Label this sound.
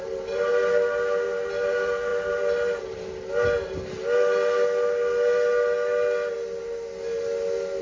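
steam locomotive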